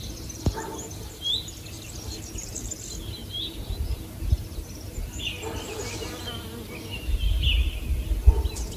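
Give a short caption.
Open-air ambience with small birds chirping here and there, short high calls scattered through.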